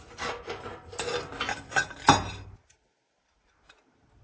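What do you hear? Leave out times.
Pliers and a small screwdriver clicking, tapping and scraping on the rusted pressed-steel parts of a 1950s Tonka toy while a wire hinge rod is worked out of a small door panel.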